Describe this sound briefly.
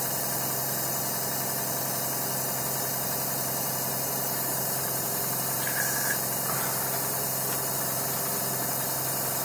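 Airbrush compressor running with a steady low hum while airbrush cleaner is sprayed through the airbrush into a cleaning jar.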